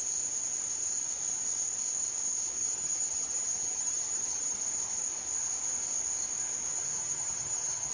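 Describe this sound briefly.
Steady, high-pitched chorus of insects trilling without a break.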